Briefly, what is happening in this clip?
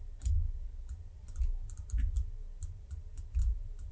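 Computer mouse clicking irregularly: a dozen or so short, sharp clicks, some paired with a dull low thump.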